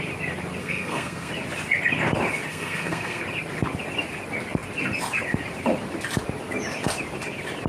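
A large flock of young broiler chicks peeping continuously in a dense chorus, with scattered sharp clicks about once a second.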